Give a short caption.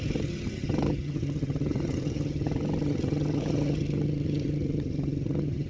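Kawasaki KLX 150's single-cylinder four-stroke engine running under a rider on rough, muddy trail, heard close up.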